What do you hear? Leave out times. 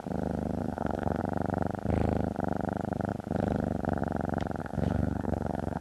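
Domestic cat purring loudly close up.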